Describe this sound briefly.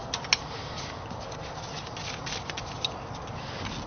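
Small metal parts clinking and jingling as they are handled.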